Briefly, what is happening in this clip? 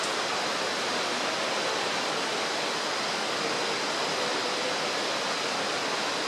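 Water falling steadily into a pool in an indoor tropical rainforest exhibit, a continuous rushing. A few faint high chirps sound above it.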